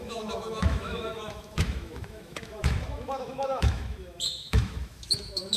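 A basketball being dribbled on a wooden gym floor, a steady bounce about once a second, seven bounces in all, echoing in a large hall. Voices in the background and a few short high squeaks near the end.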